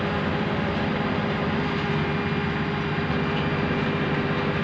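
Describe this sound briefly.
Scania N113DRB double-decker bus's 11-litre six-cylinder diesel engine running under way, heard from inside the passenger saloon. Its note shifts as the bus changes speed.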